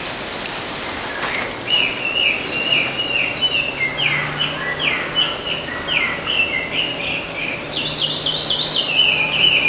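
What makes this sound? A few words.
songbird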